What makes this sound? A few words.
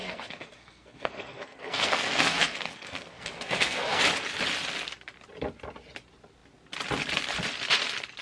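plastic bag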